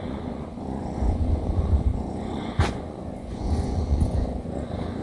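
Kitten purring, a low rumble that swells and fades every second or so, with one brief click about halfway through.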